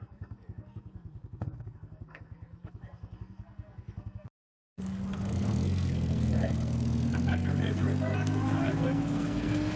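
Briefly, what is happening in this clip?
Car engines revving up and down repeatedly with people's voices, in separate clips cut together.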